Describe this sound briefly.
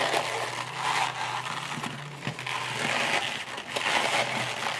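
Suede and leather of a sewn bag crumpling and rubbing as it is worked by hand and turned right side out, in irregular rustling, creasing swells.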